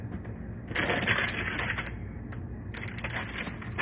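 Crinkling and rustling of a paper gift bag and its packing as items inside it are adjusted by hand, in two bursts of rapid crackle: one about a second in and one near three seconds.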